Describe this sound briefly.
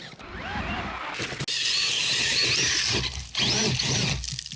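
Kyosho Foxx VE brushless electric RC truck's motor and drivetrain whining high, rising and falling with the throttle, over its tyres scrabbling in loose soil as it climbs a dirt bank.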